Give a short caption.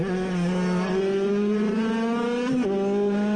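Air-cooled 50cc piston-port two-stroke engine of a Puch Cobra racing moped at full throttle, heard from on board.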